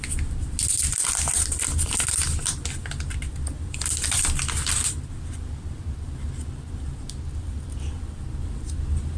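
Clear cellophane sleeve crinkling in the hands as a pad of paper tickets is worked out of it, in two bursts: one about two seconds long, then a shorter one a little later.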